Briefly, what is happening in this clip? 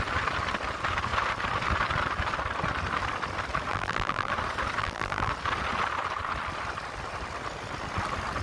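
Motorcycle engine running as the bike is ridden at low speed, with a steady rushing noise over the low engine rumble.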